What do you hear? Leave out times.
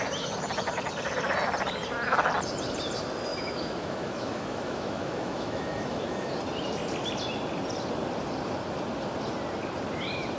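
A chorus of frogs croaking in rattling, pulsed calls over steady background noise.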